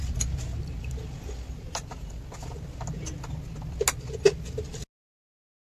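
Steady low rumble with scattered light clicks and knocks, two sharper clicks near the end; the sound cuts off abruptly about five seconds in.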